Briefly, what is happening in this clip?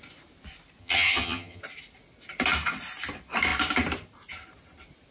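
A few irregular knocks, clunks and scraping rustles of things being handled and set down, about four in all.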